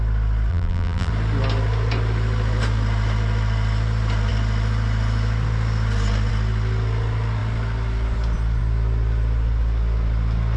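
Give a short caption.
Komatsu PC60 mini excavator's diesel engine running steadily under digging load, with a few light clanks from the bucket working soil.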